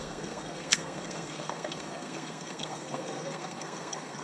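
Creek water running steadily over a shallow riffle, with one sharp click about a second in.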